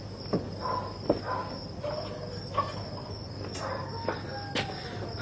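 Crickets chirping in a steady, high night chorus, with a few scattered soft thumps.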